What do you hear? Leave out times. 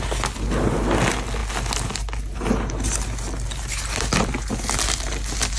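Hands crushing and crumbling chunks of dried, pasted gym chalk into powder: continuous soft, gritty crunching with scattered sharper cracks as pieces snap.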